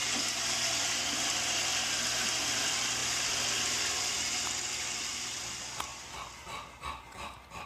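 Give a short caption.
Robot vacuum cleaner running with a steady whirring hum and hiss.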